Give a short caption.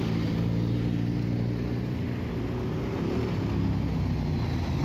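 Motorcycle and car engines running at low revs in slow street traffic, with a car passing close.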